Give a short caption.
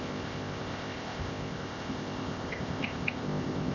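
Steady wash of surf from the sea, mixed with wind on the microphone, a low even rush with no breaks.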